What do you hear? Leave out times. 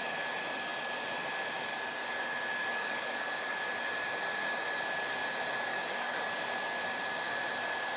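Handheld hair dryer blowing hot air, a steady rushing noise with a thin high whine, used to warm a vinyl tank decal and soften its adhesive for peeling.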